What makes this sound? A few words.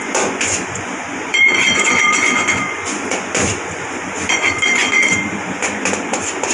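palette knife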